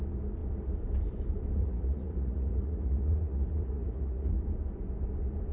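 Steady low road and tyre rumble heard inside the cabin of a Tesla Model 3 electric car cruising at about 30 mph.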